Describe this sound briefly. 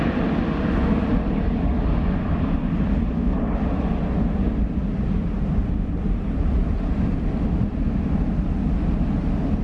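Twin-engine jet airliners climbing out at takeoff power.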